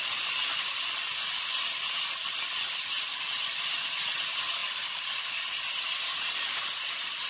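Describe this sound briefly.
Horizontal band sawmill blade ripping lengthwise through a large log.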